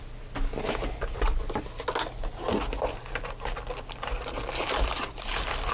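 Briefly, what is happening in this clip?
Foil trading-card packs crinkling and rustling as hands pick up and shuffle them.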